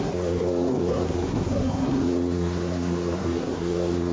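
Distant diesel locomotive engine running as it hauls coaches towards the listener, a steady low drone with several wavering tones.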